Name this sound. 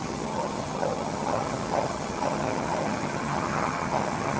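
knock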